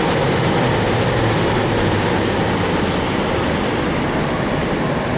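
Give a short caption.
Ceilcote 75 hp fiberglass centrifugal exhaust blower with its Siemens premium-efficiency motor, bumped on: the fan comes up to speed and runs with a loud steady rush of air.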